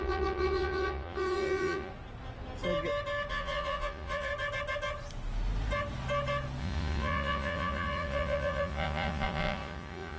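Passing lorries sounding their horns, one loud blast after another, at two or three different pitches, some held for two to three seconds. Big truck engines rumble underneath.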